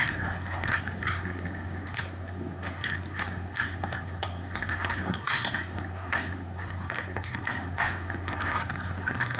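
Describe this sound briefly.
Irregular clicks and taps of hard plastic parts and a small screwdriver handled while a cordless phone base unit is taken apart, its casing and circuit board knocking together. A faint steady low hum runs underneath.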